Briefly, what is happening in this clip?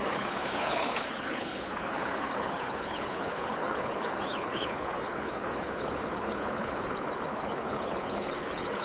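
WAP-7 electric locomotive hauling LHB passenger coaches, approaching round a curve with a steady running noise that holds level throughout.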